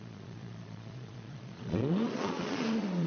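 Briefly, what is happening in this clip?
Audi R8's 5.2-litre V10 idling, heard at the exhaust, with about six quick throttle blips.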